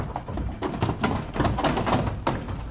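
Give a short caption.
Irregular clatter and knocks of steel gates and cattle barriers as calves are moved through, over a steady low rumble.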